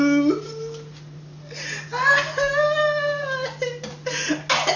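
A man crying aloud in pain from a knocked knee, in drawn-out wails. One wail is held at the start, and a longer, higher-pitched wail comes about two seconds in.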